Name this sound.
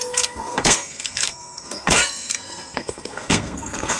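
rifle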